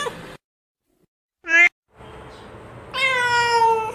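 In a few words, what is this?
cat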